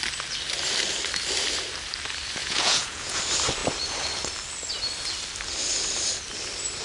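Steady rain hiss over a forest floor of dry leaves, with footsteps and rustling in the leaf litter as a rope is fixed around a tree trunk, and a few sharp clicks in the middle.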